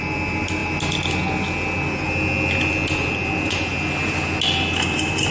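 Scattered light clicks and taps from handling a glass pipette and a petri dish, the sharpest about three-quarters of the way in. A steady faint high whine and a low hum run underneath.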